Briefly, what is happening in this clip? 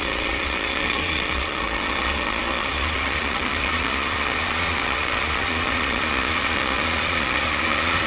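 Sodikart go-kart's engine running at racing speed, its pitch rising and falling as it accelerates out of corners and backs off into them, with a heavy low rumble of wind on the onboard microphone.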